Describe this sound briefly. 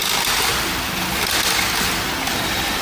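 Small electric drive motors of a Roomba-style robot whirring steadily as it rolls across a tile floor, with a few scattered clicks and scuffs.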